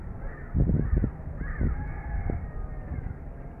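Birds calling several times, short rising-and-falling calls through the first half, over a steady low rumbling background noise.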